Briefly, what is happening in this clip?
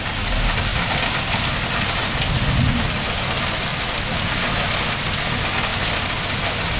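Heavy rain pouring down steadily, a dense even hiss of drops on the deck and leaves, with a few low rumbles underneath at times.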